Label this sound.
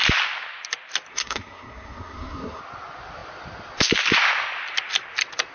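rifle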